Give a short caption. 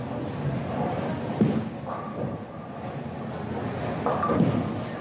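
Bowling alley noise.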